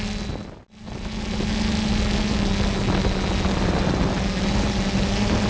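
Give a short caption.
3DR Solo quadcopter's electric motors and propellers humming steadily in flight, a constant drone with a steady low pitch.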